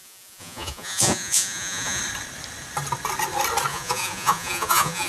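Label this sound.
whisk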